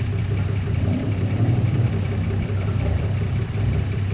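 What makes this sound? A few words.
SUV engine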